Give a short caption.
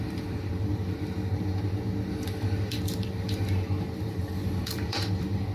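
Thick custard being scraped out of a china bowl with a silicone spatula and sliding onto cake in a glass bowl.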